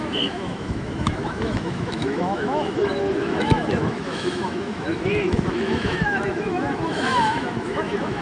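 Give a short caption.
Indistinct shouts and calls from young rugby players and sideline spectators, several voices overlapping at a distance with no clear words.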